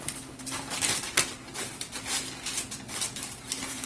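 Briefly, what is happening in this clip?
A sheet of paper crinkling and rustling in irregular bursts as a puppy chews, shakes and pounces on it.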